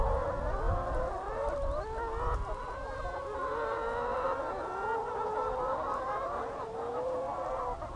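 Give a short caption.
A flock of free-range brown laying hens calling over one another, a steady chorus of many overlapping drawn-out calls and clucks.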